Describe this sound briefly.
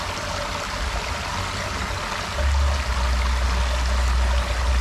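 Steady rush of running water in a shallow stream, with a low rumble coming and going underneath.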